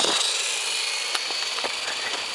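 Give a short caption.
Traxxas E-Revo electric RC truck's motor whining as it drives away at speed on a gravel path.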